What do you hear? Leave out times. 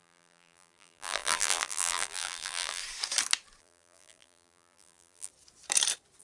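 Plastic wrapper of an epoxy putty stick being cut and torn open with a blade.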